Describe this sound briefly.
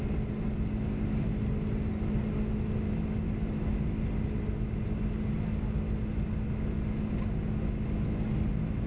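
Cabin noise inside a Boeing 747-400 taxiing: a steady low rumble with a constant hum from the engines at low thrust, no spool-up.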